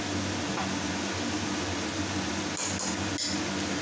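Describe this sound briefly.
A metal ladle stirring curry in a pressure cooker, with scattered clinks and scrapes of metal on metal, over a steady low hum.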